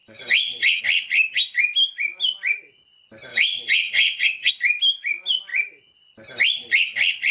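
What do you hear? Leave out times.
Male green leafbird (cucak ijo) singing.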